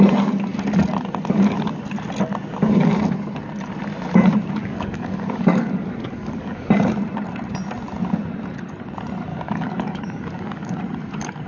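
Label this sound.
metal knocks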